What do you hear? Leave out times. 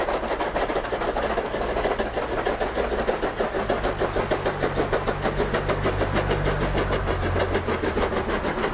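A pair of USATC S160 2-8-0 steam locomotives double-heading, working hard up a steep bank.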